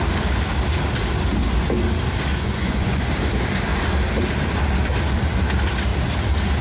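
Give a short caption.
Norfolk Southern freight train's covered hopper cars rolling past close by: a steady low rumble of steel wheels on rail, with occasional sharp clicks and clanks from the wheels and couplers.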